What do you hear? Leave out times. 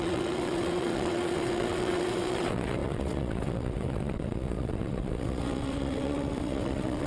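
Onboard sound of a Reynard Inverter race car's motorcycle-derived engine at racing speed, its pitch climbing steadily with short drops at each upshift.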